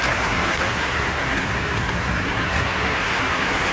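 Steady outdoor background noise: an even low rumble with a hiss above it and a few faint ticks.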